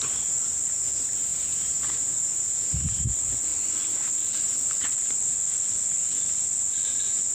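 Insects droning in one steady, high-pitched shrill, with a couple of soft low thumps about three seconds in.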